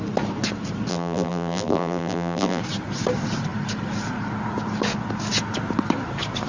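Tennis ball struck back and forth in a rally: sharp racket-on-ball pops about every one and a half seconds, with the strokes of the nearer player loudest and the far player's hits and the bounces quieter between.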